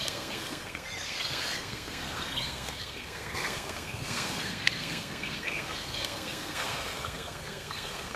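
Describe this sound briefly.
Several birds chirping and calling over a steady outdoor background hiss.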